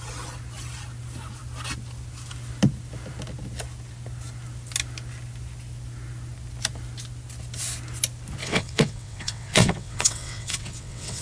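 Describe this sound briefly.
Paper and cardstock being handled on a craft desk.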